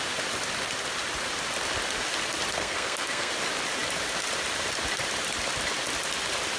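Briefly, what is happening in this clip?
Steady rain falling on trees and leaves: a continuous hiss with scattered faint drop ticks.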